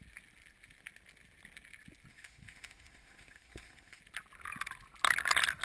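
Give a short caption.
Underwater sound heard through a camera's waterproof housing.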